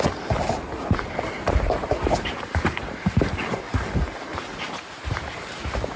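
Footsteps of someone walking on a wet, stony forest dirt trail: soft, irregular steps at walking pace.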